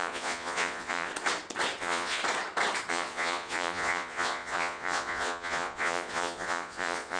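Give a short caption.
Audience applauding. A few scattered claps come first.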